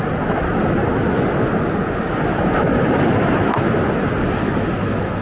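Ocean surf washing onto a beach: a steady rushing of breaking waves that swells a little about halfway through, with one sharp click about three and a half seconds in.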